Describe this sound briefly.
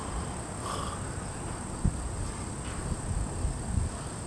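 Steady high-pitched insect trill.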